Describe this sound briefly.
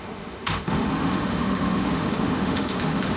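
Food cooking in a frying pan with a steady sizzle.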